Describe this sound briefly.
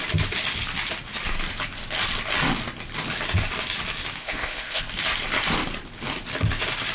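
Plastic foil trading-card pack wrappers crinkling and tearing as Panini Prizm packs are opened by hand, with many sharp crackles throughout.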